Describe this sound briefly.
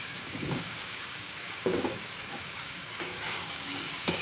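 Vegetables sizzling as they stir-fry in oil in a steel kadai, a steady faint hiss.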